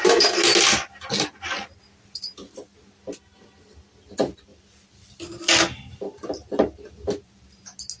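Handling of a small metal toy locker and its keys. There is a dense rattle as the locker is set down at the start, then scattered light clicks and metallic clinks as scissors cut the string tying the keys to the handle. The sharpest click comes a little before six seconds in.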